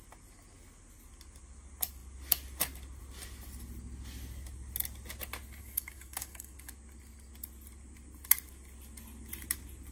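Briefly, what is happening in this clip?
Lego bricks and Technic parts being handled and pressed together: irregular sharp plastic clicks and snaps, over a steady low hum.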